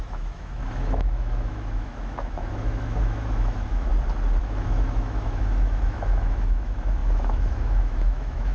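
Subaru Crosstrek driving slowly over a rough forest dirt track, heard from a GoPro mounted outside by the side mirror: a steady low rumble of engine and tyres, with a few sharp clicks from the track under the wheels.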